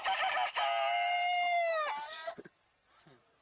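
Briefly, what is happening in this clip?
A man imitating a rooster's crow with his voice.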